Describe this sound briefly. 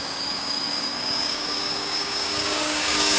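Align T-Rex 500 electric RC helicopter in flight: a steady high whine from its motor and rotor head over a lower drone of the blades.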